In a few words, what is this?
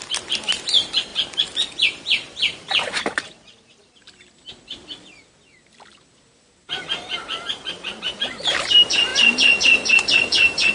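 bird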